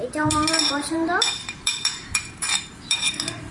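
Metal cutlery scraping and clinking against ceramic plates as food is pushed off one plate onto a plate of rice. A quick run of sharp clinks fills the second half.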